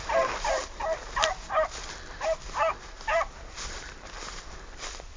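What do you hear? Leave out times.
Beagle hounds baying in short, repeated yelps as they run a rabbit's scent line.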